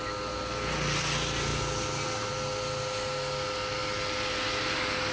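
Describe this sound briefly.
Steady electric motor hum, two even tones over a low drone, from the spit-roasting rig over the charcoal.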